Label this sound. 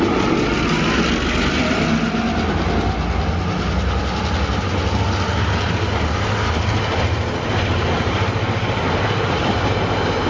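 freight train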